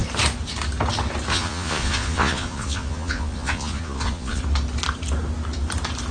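A small long-haired dog crunching dry food pieces off a hard floor: faint, irregular crunches and clicks of chewing, several a second.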